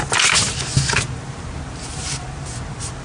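Sheets of paper rustling and sliding as they are handled, a rough burst lasting about a second and a half near the start.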